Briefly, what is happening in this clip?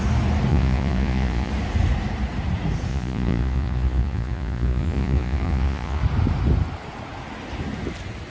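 City street traffic.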